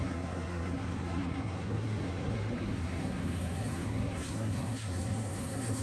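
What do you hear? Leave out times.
CSX double-stack intermodal freight train rolling past at close range.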